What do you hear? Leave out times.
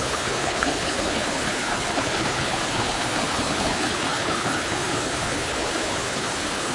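Steady rush of water from a stream cascading over rocks.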